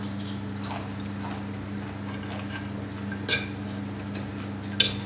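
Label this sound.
cutlery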